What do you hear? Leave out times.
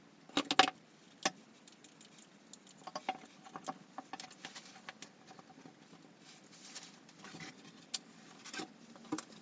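Scattered small knocks, taps and clinks of hand-tool woodworking at a bench: wooden boards and tools being handled and set down, with a few louder knocks.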